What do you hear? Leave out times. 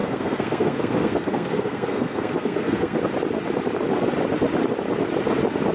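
Mondial Maxi Power 40 cm, 140 W six-blade fan running on its lowest speed, its airflow buffeting the microphone with a steady, gusty rush of air.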